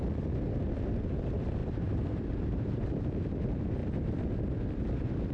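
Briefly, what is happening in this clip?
BMW R 1150 R motorcycle riding at a steady speed: its boxer twin engine running under heavy wind rush on the microphone. The sound holds steady with no gear changes or sudden events.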